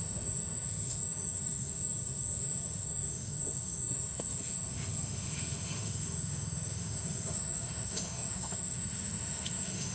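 Steady low rumble with a thin, constant high-pitched whine above it and a few faint ticks.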